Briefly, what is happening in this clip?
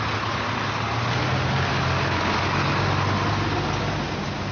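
Isuzu Forward garbage compactor truck's diesel engine idling steadily.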